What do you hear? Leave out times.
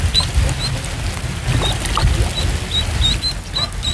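A duckling dangled on a fishing line as live bait, peeping.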